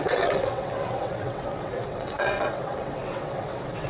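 Raw meat tipped from a steel bowl into an aluminium pressure cooker of frying masala: a short soft rush of the pieces sliding in just after the start, then one sharp metal-on-metal clink with a brief ring about two and a half seconds in.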